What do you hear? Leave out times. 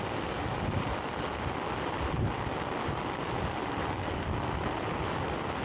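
Heavy rain pouring down in a steady, loud hiss that does not let up.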